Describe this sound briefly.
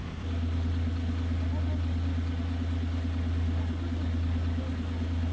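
Diesel city bus engine running with a steady low hum, first heard from the kerb as the bus waits at the stop.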